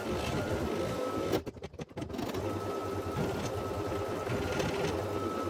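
Brother SE1900 embroidery machine stitching a placement line through fabric and batting in the hoop: a steady, rapid mechanical whir with a thin high whine. It breaks off for under a second about one and a half seconds in, then carries on.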